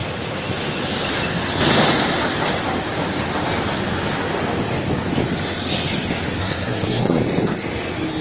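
Loud, steady outdoor rumble of wind on the microphone mixed with road traffic, heard from a road overbridge.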